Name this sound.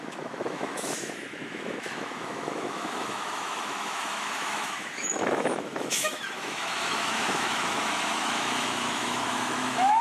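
fire truck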